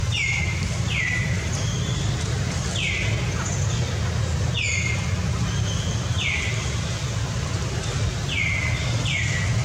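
A bird repeating a short call that slides down in pitch, about eight times, one every one to two seconds, faint over a low steady background rumble.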